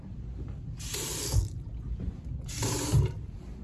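Two brief bursts of water from a bathroom sink faucet, each lasting under a second and ending in a low thump.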